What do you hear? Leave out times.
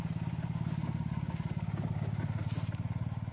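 16 hp Tecumseh OH160 single-cylinder engine of a 1970 Sears Suburban lawn tractor running steadily as the tractor is driven.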